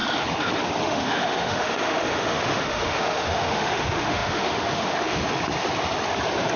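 Water of a small spring-fed stream running steadily over stones and leaves in a shallow channel.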